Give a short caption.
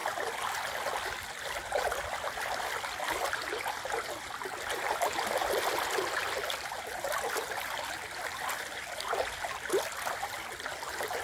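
Shallow river running over a stony riffle: a steady, unbroken babble of flowing water.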